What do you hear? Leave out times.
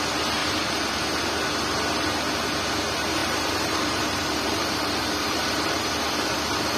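CNC lathe finish-turning a metal screw blank with a carbide insert tool.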